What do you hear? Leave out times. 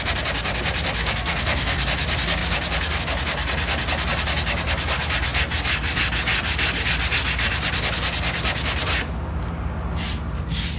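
Hand sanding with a sanding sponge block over cured epoxy filler on a soft-top surfboard's bottom, quick back-and-forth rubbing strokes that knock down the high spots and rough the surface for paint.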